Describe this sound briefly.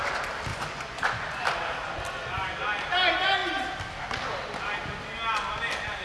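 Indoor five-a-side football.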